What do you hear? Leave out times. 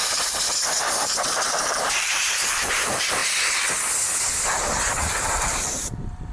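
Compressed-air blow gun blowing water off a freshly washed CRT tube and chassis.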